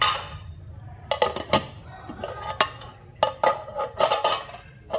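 Utensils clinking against a ceramic soup bowl: about a dozen sharp, irregular clinks, each ringing briefly.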